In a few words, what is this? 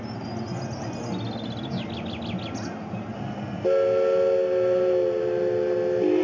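steam whistle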